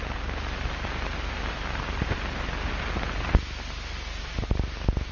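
Surface noise of an old optical film soundtrack running over blank leader: a steady hiss with a low hum, broken by scattered clicks and pops, more of them in the last couple of seconds.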